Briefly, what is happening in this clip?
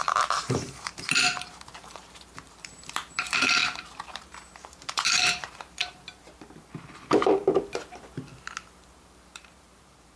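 Ice shapes being twisted out of a silicone ice mould and dropping onto a plate: about six sharp clinks and clatters, several with a short ring, with softer rubbing and cracking of the flexed mould between them.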